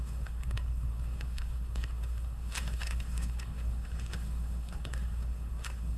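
A film box and a plastic film canister being handled and opened by hand: scattered small clicks and rustles, with a sharper click about halfway through and another at the very end, over a steady low hum.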